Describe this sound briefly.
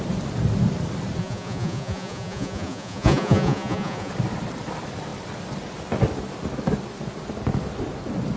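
Thunder-like rumbling noise with no tune or beat, swelling and fading.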